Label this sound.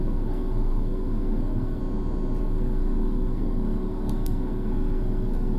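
computer mouse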